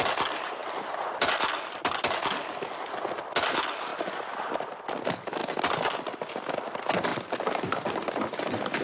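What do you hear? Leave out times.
Rapid gunfire in a film shootout: many shots in quick succession that overlap into a dense clatter. It breaks in suddenly.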